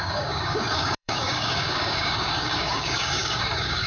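Small surf waves washing onto a sandy beach, a steady hiss of water, with a short gap about a second in where the sound drops out entirely.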